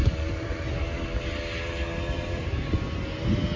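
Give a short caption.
Airplane engine droning overhead as it passes, a steady hum that bends slightly in pitch, over a low wind rumble.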